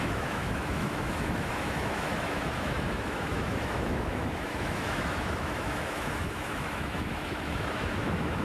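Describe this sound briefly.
Small waves washing in over rocks and pebbles on a stony shore.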